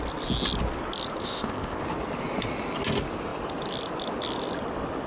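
Fly reel's click-and-pawl drag ratcheting in several short spurts as a hooked fish is played in for landing.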